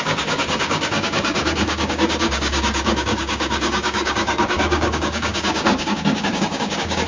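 A power tool grinding or sanding: a steady rasping with a fast, even pulse of about ten beats a second.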